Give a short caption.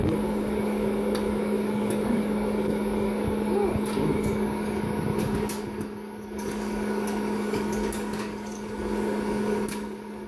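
Hot-air popcorn popper running: its fan motor gives a steady hum and blowing noise.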